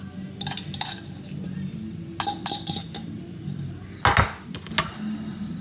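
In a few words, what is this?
kitchenware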